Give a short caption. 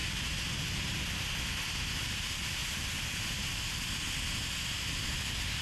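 Plasma cutter gouging (scarfing) a weld out of plate.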